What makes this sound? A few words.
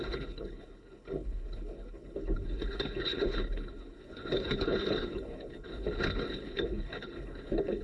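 sailboat rigging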